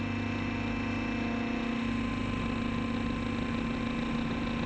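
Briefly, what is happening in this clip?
Radio-controlled helicopter's motor and rotor running steadily in flight, heard close up from a camera mounted on the helicopter itself.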